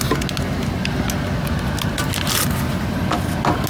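Aluminium foil crinkling and rustling as it is pulled off a metal pan, with irregular small crackles and clicks over a faint low steady hum.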